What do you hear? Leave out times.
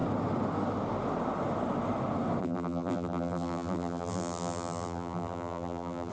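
Class 43 High Speed Train power car running past with its diesel engine.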